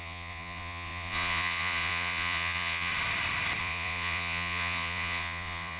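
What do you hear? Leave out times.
Harley-Davidson V-twin motorcycle engine running at low speed in traffic.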